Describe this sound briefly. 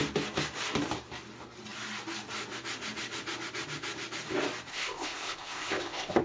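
Rapid, even scraping and rubbing strokes on a wet plastic tub in a sink, in two long bouts with a quiet pause and a couple of knocks between them.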